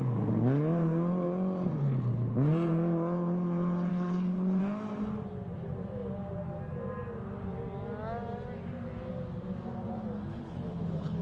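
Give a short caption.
Renault Clio rally car engines revving hard on a circuit, pitch climbing and dropping repeatedly through gear changes and lifts off the throttle.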